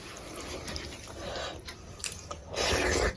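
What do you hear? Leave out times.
Eating by hand: fingers squishing and mixing rice and dal on a steel plate, with wet chewing and lip smacking.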